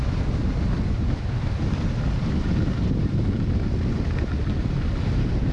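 Wind buffeting the microphone: a loud, steady low noise with no other sound standing out.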